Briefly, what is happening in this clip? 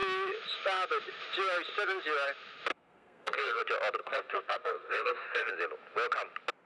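Marine VHF radio traffic.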